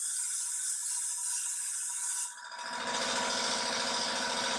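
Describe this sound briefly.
Sandblasting gun spraying abrasive onto a glass panel to frost it: a loud, steady hiss with a faint steady whine underneath.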